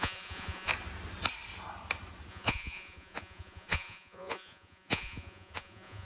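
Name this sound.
hammer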